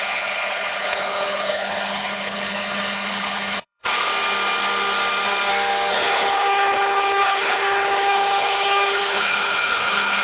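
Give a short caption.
Multi-spindle 4-axis CNC wood router carving wooden blanks on rotary axes: high-speed spindles whining with steady tones over the rasp of the cutters in the wood.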